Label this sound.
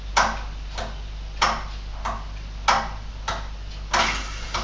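cuckoo clock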